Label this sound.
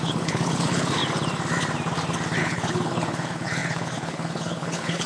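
animal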